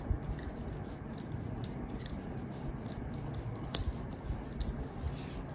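Knitting needles clicking faintly and irregularly as a row of purl stitches is worked, with a few sharper ticks about two and four seconds in.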